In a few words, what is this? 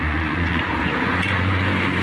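motor vehicle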